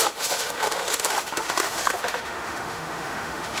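Crackling, clicking handling noise from hands working with a small plastic dongle and its wires at the battery bank. The clicks come thickest in the first couple of seconds, over a faint steady low hum.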